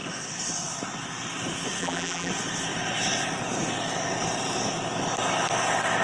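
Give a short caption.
John Deere combine harvester running while cutting wheat.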